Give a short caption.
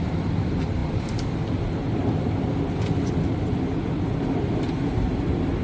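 Long-handled glass scraper blade pushed in strokes across soapy plate glass, with a few sharp ticks (따닥따닥) where the blade catches contaminants stuck to the glass surface, the kind that a pad won't wipe off. A steady low rumble runs underneath.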